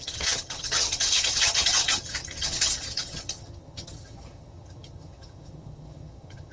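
Foil trading-card pack crinkling as it is torn open, followed by fainter, scattered clicks and rustles as the cards are slid out and handled.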